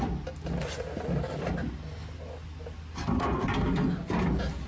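Clunks and scrapes of a sheet-metal replacement rocker panel being handled against the truck's cab, with a cluster of knocks about three to four seconds in.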